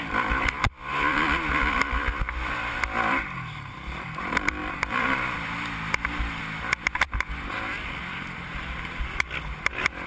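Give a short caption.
Motocross dirt bike engine, heard from a helmet-mounted camera, revving up and dropping back again and again as the rider works the throttle around the track. Sharp knocks come through throughout.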